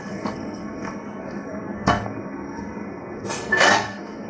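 Cookware clanking: a metal pot knocking against a pan, once about two seconds in and twice more near the end, the last knock the loudest.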